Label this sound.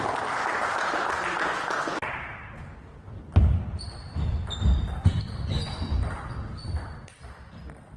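table tennis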